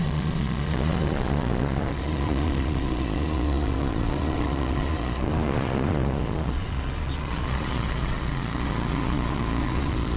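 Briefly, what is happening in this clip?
Honda Twister 250's single-cylinder four-stroke engine running while the motorcycle is under way. Its pitch holds steady for stretches and shifts several times, over a steady rush of wind and road noise.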